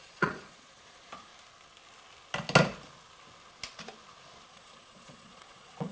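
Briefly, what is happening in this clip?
Handheld can opener clicking through a can of coconut milk.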